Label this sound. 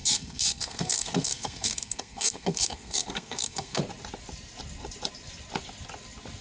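ratchet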